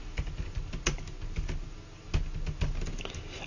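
Typing on a computer keyboard: a quick run of irregular key clicks as a couple of words are typed.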